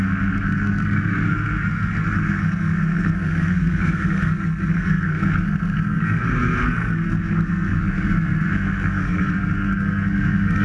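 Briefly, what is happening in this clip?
Snowmobile engine running steadily at trail cruising speed.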